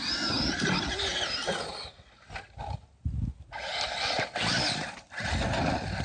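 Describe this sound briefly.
Traxxas E-Maxx RC monster truck's electric motors whining as it is driven through sand and up a hillside, the whine rising and falling with the throttle.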